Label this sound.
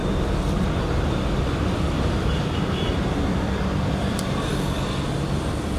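background noise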